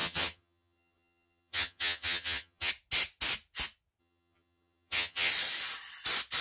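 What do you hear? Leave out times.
Compressed-air blow gun blowing out the jets and passages of a lawnmower carburetor to clean them: short hissing blasts in quick clusters.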